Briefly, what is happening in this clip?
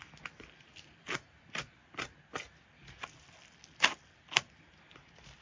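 Knife cutting through a raw bull leg on a wooden board.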